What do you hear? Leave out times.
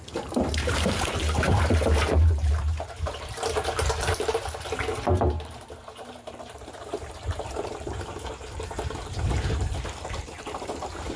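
Water running from a hose into a plastic barrel, filling it.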